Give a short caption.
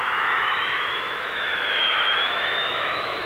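F-111's twin TF30 turbofan engines whining on a landing approach.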